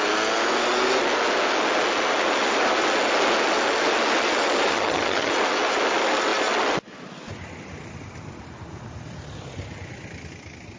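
Wind blasting the microphone on a moving Bajaj Platina motorcycle, with the engine's pitch rising as it pulls away at the start. About seven seconds in it cuts off suddenly to a much quieter, steady background.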